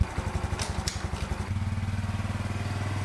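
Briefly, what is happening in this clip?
Small Honda motorcycle started on its electric starter.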